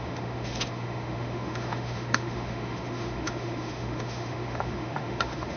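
A few light, sharp clicks of a small clear plastic mixing cup being handled, the sharpest about two seconds in, over a faint steady low hum.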